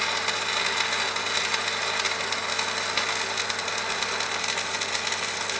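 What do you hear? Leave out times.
Electric angle grinder cleaning up welds on a steel mini digger bucket, running steadily against the metal.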